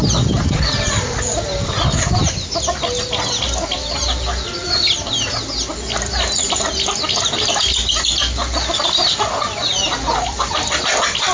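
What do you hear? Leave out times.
Domestic chickens, roosters and hens, clucking and calling.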